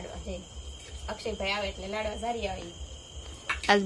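A steady high-pitched insect trill runs without a break, under quiet talking in a woman's voice.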